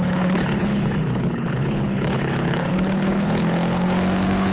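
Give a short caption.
Honda CRF250L's single-cylinder four-stroke engine running under way, its pitch rising and falling with the throttle.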